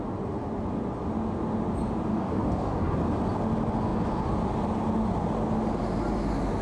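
Electric locomotive of an arriving passenger train pulling into a station and rolling past close by: a steady rumble of wheels on the rails with a low hum from the locomotive, growing louder about a second in as it draws alongside.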